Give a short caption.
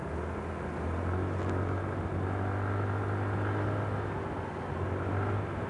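Engine and wind noise of a vehicle travelling along a road, a low hum that swells and eases in turn.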